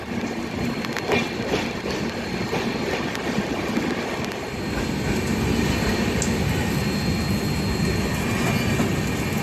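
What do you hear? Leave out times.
Rajdhani Express coaches running at speed on the track.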